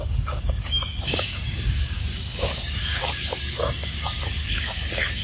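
Steady insect buzzing that thickens into a denser, hissing chorus about a second in. Over it come irregular small clicks and crunches from a macaque chewing cucumber close to the microphone.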